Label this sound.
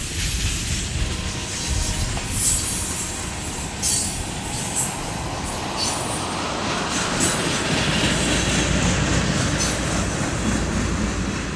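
freight train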